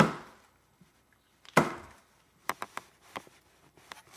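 Two hard slaps of a hand smashing down on a sealed GoGurt yogurt tube against a hard surface, about a second and a half apart; the tube does not burst. Several lighter clicks and taps follow.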